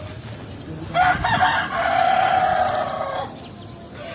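A rooster crowing once. The call starts about a second in and lasts about two and a half seconds, ending in a long held note.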